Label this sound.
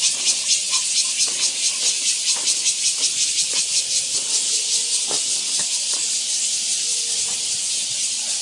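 cicada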